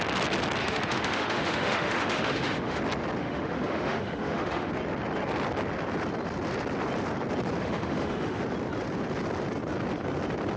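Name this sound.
wind noise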